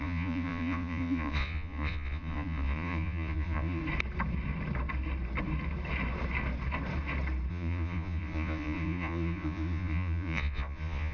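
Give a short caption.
Water rushing and splashing past the bow of a Weta trimaran under sail, heard from a camera just above the waterline, with wind buffeting the microphone as a heavy low rumble.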